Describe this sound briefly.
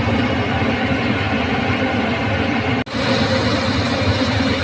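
A steady mechanical drone with a low hum, like a motor running.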